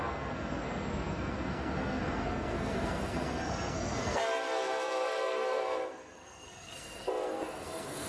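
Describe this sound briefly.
A Norfolk Southern mixed-freight train rumbling past at close range, its locomotive horn sounding in several separate blasts.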